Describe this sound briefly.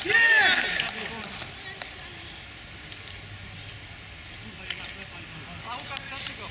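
Football being kicked on an artificial-turf pitch.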